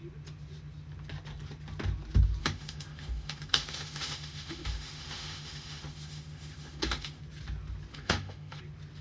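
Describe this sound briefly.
Gloved hands opening and handling trading-card packs and cards: plastic wrappers crinkling and rustling, and cards and packs clicking and tapping at irregular moments, with a few soft thumps.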